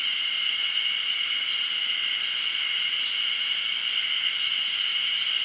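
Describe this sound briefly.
Continuous chorus of insects, a high, even buzz with a fainter, slightly lower band beneath it.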